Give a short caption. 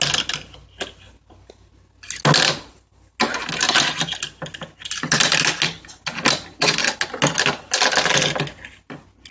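Small plastic toy pans, a toy egg and utensils clicking and clattering against a plastic play kitchen as a child handles them. The clatter comes in irregular runs with short pauses.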